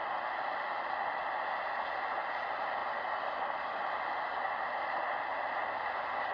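Shortwave static hiss from a Tecsun PL-680 receiver's loudspeaker as it is tuned up through the 31-metre band between stations. It is a steady, even noise with no clear station audio.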